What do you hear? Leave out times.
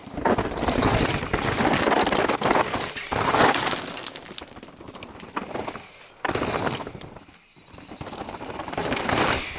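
Mountain bikes ridden fast down a rocky dirt trail: tyres crunching over loose stones and dirt, with sharp clacks and knocks as the wheels hit rocks. The noise swells and falls away several times as riders pass.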